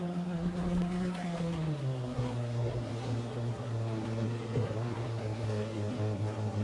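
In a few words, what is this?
motorboat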